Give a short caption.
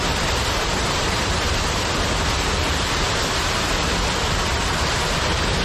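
Waterfall water rushing in one steady, even, fairly loud stream of noise, with a deep low rumble beneath it.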